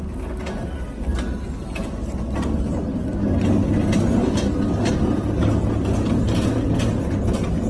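Plastic car-shaped shopping cart rolling along a supermarket floor: a low wheel rumble that grows louder from about a second in, with scattered clicks and rattles.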